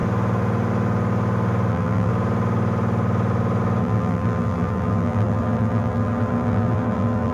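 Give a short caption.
Cozy MKIV canard airplane's pusher engine and propeller at full takeoff power during the takeoff roll, heard inside the cockpit.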